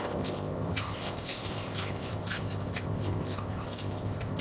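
Eating sounds from people eating jjajangmyeon black-bean noodles: scattered short wet clicks and smacks of chewing, over a steady low hum.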